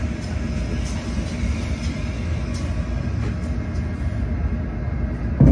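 A steady low rumble with a click at the start, then a short heavy thud near the end.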